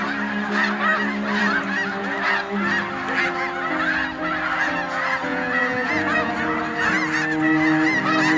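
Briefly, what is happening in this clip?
A large flock of snow geese calling, with many overlapping honks going on without a break.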